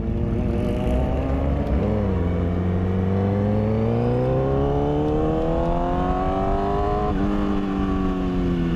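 Motorcycle engine under way. After a short blip about two seconds in, its pitch climbs steadily for about five seconds, drops suddenly at a gear change, then sinks slowly as the throttle eases off.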